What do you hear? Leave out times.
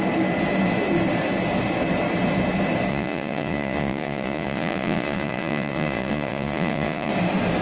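Taiwan Railway E400-class electric locomotive E403 running as it pulls a train slowly along an underground platform.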